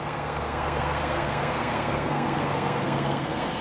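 A motor vehicle going past: a steady low engine hum with tyre hiss, louder than the talk around it, whose engine tone ends about three and a half seconds in.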